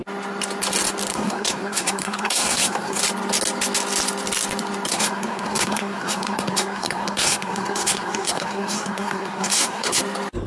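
Loose plastic Lego bricks clicking and clattering in quick irregular taps as they are sorted by hand and pressed together, over a faint steady hum.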